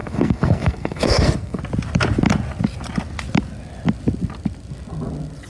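Irregular soft thumps and clicks, as of footsteps on carpet and handling of a handheld camera while walking.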